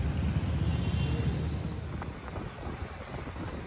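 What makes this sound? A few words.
traffic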